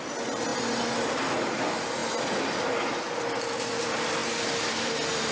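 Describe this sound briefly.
CAT 336F long-front demolition excavator working, its engine and hydraulics running under a steady high whine while the demolition jaws crush concrete floor slabs.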